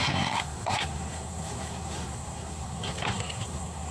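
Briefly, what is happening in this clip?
Hand tools working wet mortar into a stone veneer: irregular short scrapes, clicks and taps of a trowel and float against stone and mortar, in clusters with brief pauses.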